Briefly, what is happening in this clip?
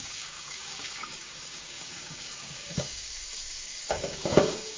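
Tap running steadily into a stainless kitchen sink, with several sharp knocks and clanks of pots being handled.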